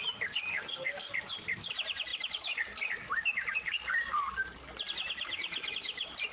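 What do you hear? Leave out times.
White-rumped shama (murai batu, Medan type) singing without pause: a fast, varied run of trills, chirps and sweeping whistled phrases, one after another.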